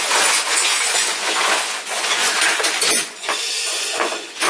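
Hands rummaging in a fabric stuff sack: the fabric rustles and small packed items inside knock and clink lightly against each other as they are felt for and taken out.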